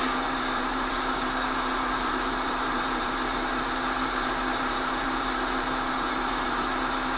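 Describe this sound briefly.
Bench grinder motor running steadily while a steel plane iron is ground against the wheel, a hissing grind on top of the motor's hum.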